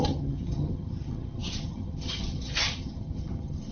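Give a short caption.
Small clicks and taps of a knife slicing strawberries and of the pieces dropping into a plastic blender jar.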